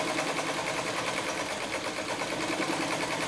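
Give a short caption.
Vintage White electric sewing machine running steadily at speed, its needle stitching rapidly through leather in free-motion quilting, the pace easing and picking up slightly a few times.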